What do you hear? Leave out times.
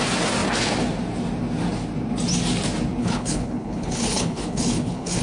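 Soft rustling and rubbing of freshly cut fabric and its pattern as they are lifted and handled.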